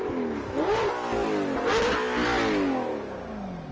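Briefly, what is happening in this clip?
Sports car engines accelerating hard at full throttle through a run of upshifts, their exhaust notes rising and dropping at each gear change.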